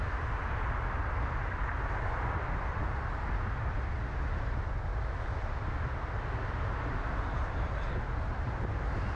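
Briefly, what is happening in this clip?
Road noise of a car driving through city traffic: a steady low rumble with wind on the microphone.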